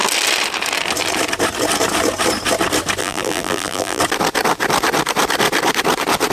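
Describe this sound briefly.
Dry coconut being grated by hand on a metal grater.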